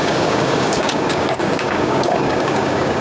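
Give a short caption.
A steady mechanical hum with scattered clicks and knocks of metal parts being handled as a mini lathe's drive motor is taken off.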